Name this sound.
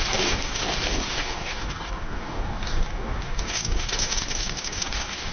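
dog splashing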